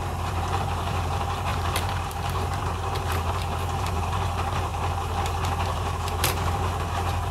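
A steady low background hum, with a few faint sharp clicks of the laptop's plastic screen bezel and parts being handled and pressed into place.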